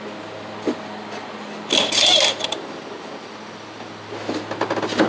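Light clicks and a short scraping rustle from the engine oil dipstick being pulled out of its tube under the hood to check the oil level, with a few more small handling clicks near the end.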